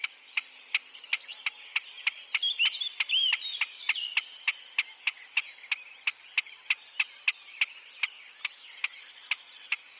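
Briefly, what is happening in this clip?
Great crested grebe calling.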